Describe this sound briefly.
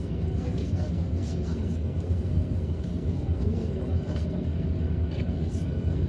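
Steady running rumble of a Tokaido Line train, heard from inside a double-decker Green car.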